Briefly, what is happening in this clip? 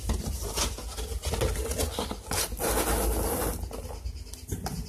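Cardboard model-kit box being handled and stood up on a table.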